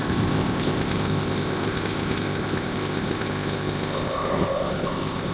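Forklift engine running steadily while it lifts a heavy load, a wooden house frame. A faint steady whine joins the drone about three and a half seconds in.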